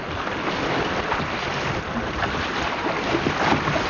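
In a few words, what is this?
wind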